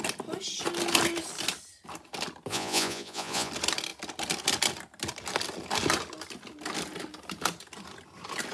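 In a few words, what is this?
handling noise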